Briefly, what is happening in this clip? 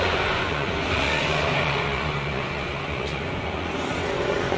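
Road traffic noise: motor vehicles running and passing, with a steady low engine hum.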